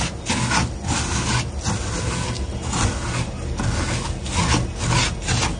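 Wooden spoon scraping and stirring dry granulated sugar in a stainless-steel pan, a gritty rasp about twice a second, as the sugar begins to melt into a light caramel. A low steady hum runs underneath.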